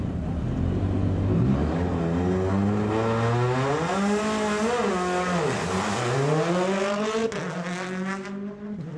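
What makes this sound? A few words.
rally car engine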